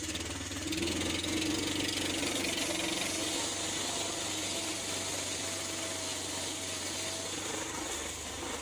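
DuroMax 440 18 hp single-cylinder engine running in a small car as it pulls away in first gear, picking up a little about a second in, then running steadily.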